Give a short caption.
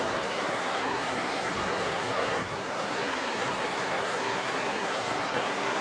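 Shallow mountain stream rushing and splashing over boulders: a loud, steady rush of water.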